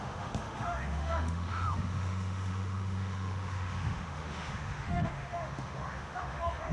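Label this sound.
soccer players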